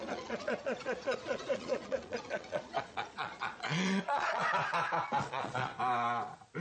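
A person laughing in a quick, even chuckle of about five beats a second, turning into louder, longer vocal sounds about four seconds in.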